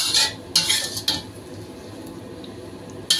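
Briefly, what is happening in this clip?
A cooking utensil scraping against a pan as the finished mapo tofu is scraped out onto a plate.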